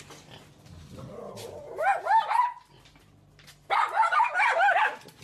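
Small dog barking in two quick runs of high yaps, the first about two seconds in and a longer one about four seconds in.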